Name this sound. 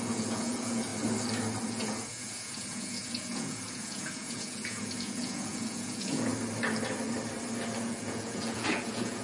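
faucet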